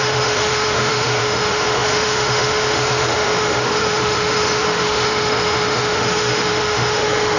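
Vacuum cleaner running steadily as its hose nozzle sucks aluminium chips out of a milled slot. It is switched off right at the end and starts to wind down.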